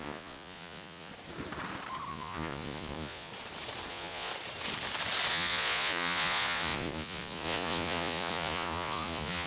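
Wind buffeting the microphone and a rushing hiss of edges sliding on packed snow during a downhill run, growing louder about five seconds in.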